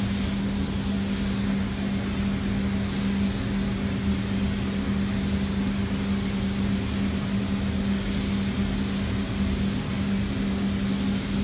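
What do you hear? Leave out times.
Rongpeng R802 gravity-feed spray gun hissing steadily as compressed air atomises car paint, over a strong steady low hum.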